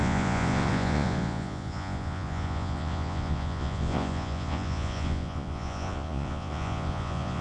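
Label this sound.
backhoe loader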